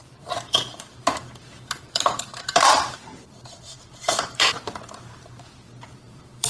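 Vintage transistor radio's plastic battery-compartment cover slid open and shut, with AA batteries fitted against their contacts: a run of plastic clicks and scrapes, the loudest a longer scrape about three seconds in. A sharp click near the end as the off/volume knob is turned on.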